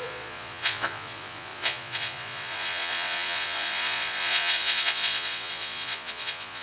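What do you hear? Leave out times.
Concentrated hypophosphorous acid decomposing on a hot plate in tiny explosions.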